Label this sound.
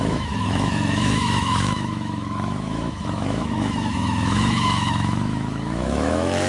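vehicle engine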